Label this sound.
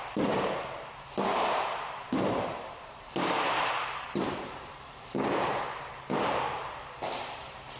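dumbbell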